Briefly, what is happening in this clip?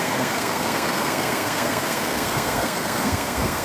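Shallow mountain stream rushing and splashing over rocks and boulders, a steady, even sound of running water.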